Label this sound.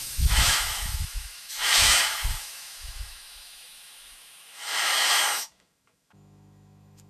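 safety valve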